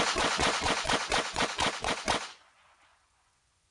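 CZ83 pistol in .380 ACP firing rapid fire, a fast string of about ten shots at roughly four a second through its 13-round magazine, ending about two and a half seconds in.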